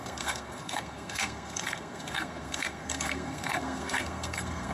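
Light hammer taps on a ceiling fan's metal motor housing, about two a second, the loudest about one and a half seconds in, knocking a part loose so it comes out.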